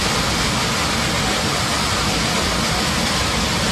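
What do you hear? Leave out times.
Loud, steady roar of rushing air and engine noise inside the cabin of an Airbus A321 airliner after an onboard explosion blew a hole in the fuselage.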